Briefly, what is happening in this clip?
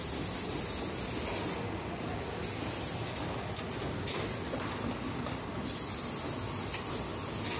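Fully automatic high-speed strapping machine and its powered roller conveyors running with a steady mechanical clatter.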